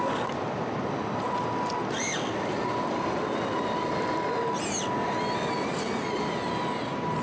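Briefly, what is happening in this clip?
Small electric motor and gearbox of an Axial SCX10-based RC crawler whining at a steady pitch as it crawls through mud, the whine cutting out briefly a few times as the throttle comes off and back on. Two short high chirps are heard over a steady hiss.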